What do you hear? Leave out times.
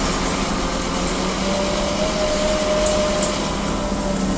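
Cabin sound of a Scania K230UB city bus under way: the steady drone of its rear-mounted nine-litre five-cylinder diesel with road noise and interior rattles.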